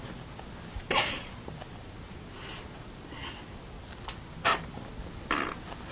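A few short breathy sounds from a person, such as sniffs or a stifled sneeze: the loudest about half a second in, two more near the end.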